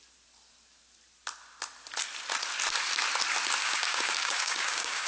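Audience applause: a few scattered claps about one and a half seconds in, swelling into steady clapping from a large crowd.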